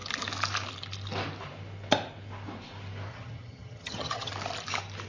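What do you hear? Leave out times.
Flan custard poured in a thin stream from a pot onto the back of a metal ladle and into an aluminium mould, splashing steadily. The ladle breaks the fall so the caramel layer underneath is not disturbed.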